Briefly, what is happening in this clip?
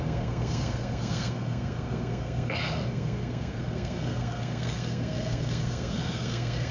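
Utility knife slicing through vinyl wallcovering in short scratchy strokes.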